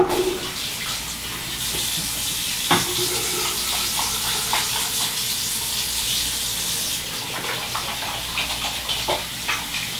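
Tap water running steadily into a sink during hand washing, with a few small knocks; the water shuts off near the end.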